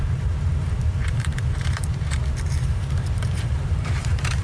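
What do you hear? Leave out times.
Scattered light clicks and taps of small craft pieces being handled on a work surface, over a steady low hum.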